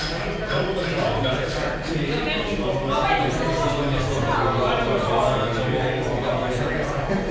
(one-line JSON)
{"title": "SBG, Bar Restaurante Caribe - Jueves", "date": "2011-08-21 14:30:00", "description": "Los jueves hay paella en el menu del Bar Caribe, lo que seguramente tenga algo que ver con que ese día de la semana solamos encontrar el restaurante repleto.", "latitude": "41.98", "longitude": "2.17", "altitude": "866", "timezone": "Europe/Madrid"}